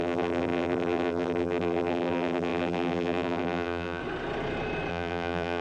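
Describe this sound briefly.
Tractor engine running steadily, in several spliced clips whose sound changes abruptly at each cut. In one clip a short high beep repeats several times over the engine.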